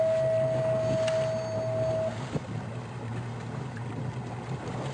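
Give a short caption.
Boat motor running steadily at trolling speed, a low even hum.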